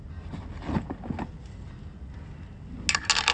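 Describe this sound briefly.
Things being taken out of a canvas tote bag and set on a desk.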